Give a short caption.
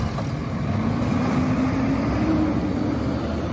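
Kenworth side-loader garbage truck's diesel engine running steadily.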